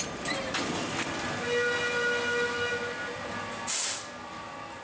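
Wooden Sóller tram passing on curved street track: its wheels click over the rail joints, then a long steady squeal holds for about two seconds as it takes the curve. A short hiss follows just before four seconds in.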